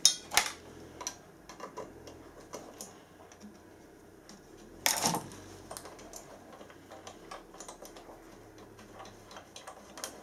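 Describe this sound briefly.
Small metal parts, a pipe fitting and washers on a copper pipe, clicking and tapping as they are handled and fitted. There are scattered light clicks.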